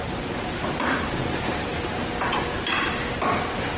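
Four sharp metallic clicks with a short ring, from bolts and a hand tool knocking against metal while the bolts that join the engine to the bell housing are being fitted: one about a second in, three close together near the end.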